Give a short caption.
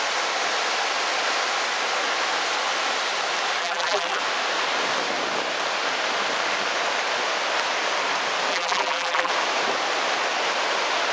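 Brown floodwater rushing in a fast, churning torrent and pouring over low walls, a steady, loud roar of water with no breaks.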